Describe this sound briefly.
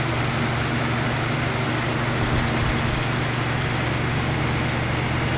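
Electric table fan running steadily.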